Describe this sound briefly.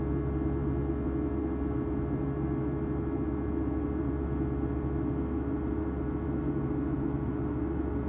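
Cabin noise of a Boeing 757-200 in flight, heard from a window seat ahead of the wing: its Rolls-Royce RB211-535E4 turbofans make a loud, steady drone with several steady humming tones over a low rumble.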